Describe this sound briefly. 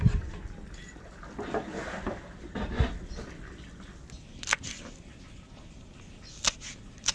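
Kitchen knife slicing green chillies on a wooden cutting board: scattered sharp taps of the blade on the wood.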